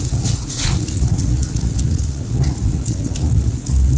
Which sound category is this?
Sound effects > Natural elements and explosions